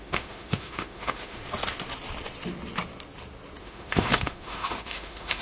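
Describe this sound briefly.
Handling noise of a wallet and a plastic credit-card-shaped folding knife (CardSharp) being slipped into the wallet: scattered rustling and crinkling with a few sharp clicks and taps.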